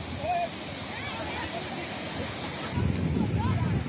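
Small waves breaking and washing up a sandy beach, a steady hiss of surf. About three seconds in, a low rumble of wind on the microphone grows louder.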